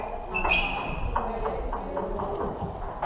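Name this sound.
table tennis ball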